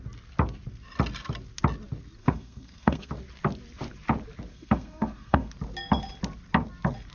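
Steady drumbeat, about two beats a second, with a single bright ringing chime about five and a half seconds in.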